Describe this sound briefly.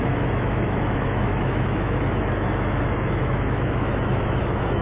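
A loud, steady engine drone with an even rushing noise over it, unchanging throughout.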